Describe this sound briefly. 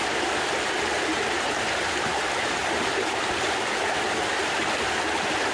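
Shallow mountain stream running over rocks: a steady rushing, with a few faint knocks.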